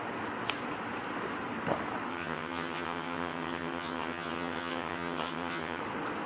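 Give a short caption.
Fingers mixing cooked rice with dal on a steel plate: soft squishing with scattered small clicks and taps against the plate, over a steady hiss.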